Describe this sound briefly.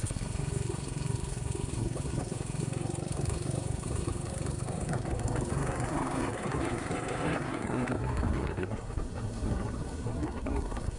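Quad bike (ATV) engine running.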